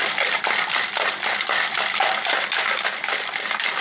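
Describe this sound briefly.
Ice cubes rattling and clattering inside a cocktail shaker being shaken hard to chill and mix a martini: a fast, steady, dense clatter.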